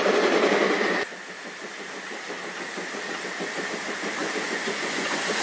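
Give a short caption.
Narrow-gauge steam locomotive working a train, its exhaust and running noise growing louder as it approaches.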